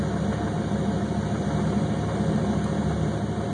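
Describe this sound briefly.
Car engine idling steadily, a low, even hum with no revving.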